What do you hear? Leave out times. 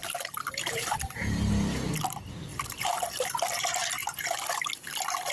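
Hand-crumbled lumps of wet sand breaking apart and falling into a tub of muddy water.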